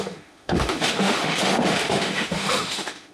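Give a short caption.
Plastic lure packaging crinkling and rustling as it is handled.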